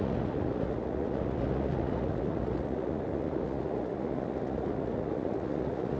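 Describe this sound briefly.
Strong wind buffeting the microphone in a steady rumble over the rush of breaking surf, with no separate sounds standing out.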